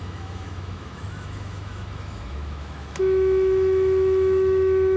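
A long horn blast: one steady held tone that starts about three seconds in and stops sharply after about two and a half seconds, over a low steady rumble.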